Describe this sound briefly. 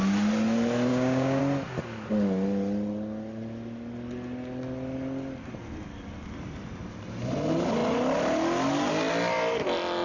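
Several cars accelerating hard away one after another. Each engine revs up through the gears, its pitch climbing and dropping back at every upshift.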